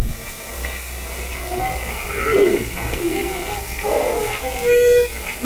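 Two sharp clicks at the very start, then a few soft, low, wavering cooing calls over a steady low hum, and a short held tone near the end.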